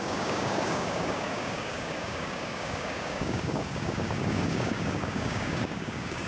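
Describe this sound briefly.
Ocean waves washing up onto a sandy shore.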